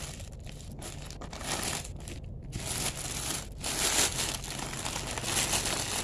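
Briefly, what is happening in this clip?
Black plastic bag and the shrink-wrapped packs of toilet-paper rolls crinkling and rustling as they are handled and pulled out, with a few short pauses.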